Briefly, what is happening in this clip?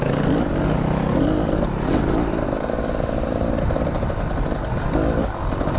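Enduro dirt bike engine heard up close from the bike being ridden, its revs rising and falling over and over as it is worked along a tight dirt trail.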